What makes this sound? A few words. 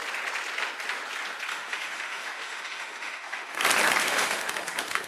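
applause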